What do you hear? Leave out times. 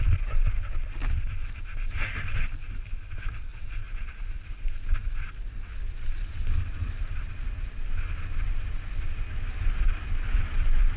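Mountain bike descending a leaf-covered forest trail, heard from a helmet-mounted camera: wind rumbling on the microphone under the hiss of tyres rolling over leaves and dirt, with rattles from the bike.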